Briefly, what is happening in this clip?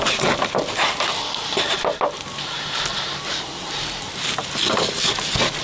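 Irregular knocks, snaps and rustling, the sounds of wood and cooking gear being handled by hand outdoors, over a steady faint hiss. The sequence breaks off sharply for an instant a few times.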